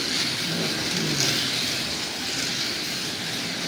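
Several slot cars running laps on a multi-lane track: the high whine of their small electric motors, the whine of one car rising and falling about one and a half seconds in.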